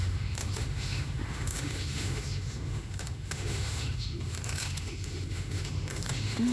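Mustard green leaves rustling and scattered clicks as the plants are handled and picked close to a phone's microphone, over a steady low rumble.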